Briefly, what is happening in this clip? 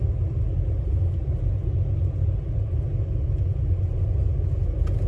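Route bus running along the road, heard from inside the cabin: a steady low engine and road rumble, with a few faint clicks or rattles now and then.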